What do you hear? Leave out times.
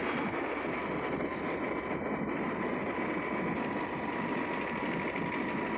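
Riding a motorcycle on a highway: steady rushing wind and road noise on the microphone.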